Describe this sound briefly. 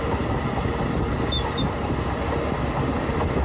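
Crawler bulldozer's diesel engine running with its steel tracks clattering.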